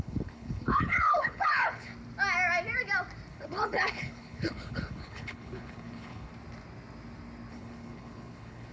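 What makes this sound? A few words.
child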